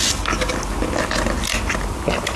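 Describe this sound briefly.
Close-miked eating of a KFC Boxmaster grilled tortilla wrap: many small wet clicks and crunches of biting and chewing.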